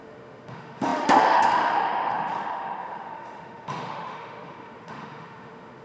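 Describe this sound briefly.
Racquetball rally.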